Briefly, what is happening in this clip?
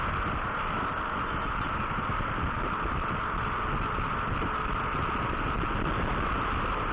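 Loud, steady vehicle noise of riding along a road: engine and road rumble with a constant rushing hiss, unchanging throughout.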